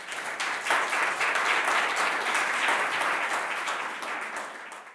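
Audience applauding, building up within the first second, easing off after about four seconds and cutting off abruptly near the end.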